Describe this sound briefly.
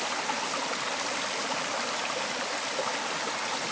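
Shallow rocky stream running and splashing over small cascades between boulders: a steady rush of water with a few brief louder swells.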